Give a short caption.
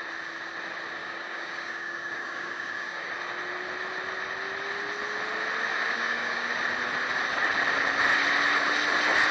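Motorcycle riding at speed on an open road.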